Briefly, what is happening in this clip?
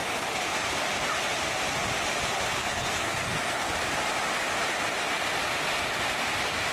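Steady rush of several thin waterfalls spilling over a rock ledge into a lake, an even hiss of falling water that does not change.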